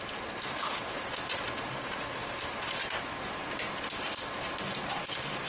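Irregular light clicks and taps of a laptop's plastic palmrest and case parts being handled and fitted, with a few sharper clicks from about the middle on.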